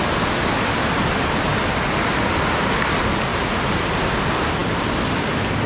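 Steady rush of whitewater rapids on a river running high, at about 1350 cfs.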